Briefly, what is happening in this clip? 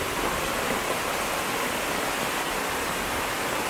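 Steady rush of muddy rainwater flowing fast down a lane as runoff from heavy rain.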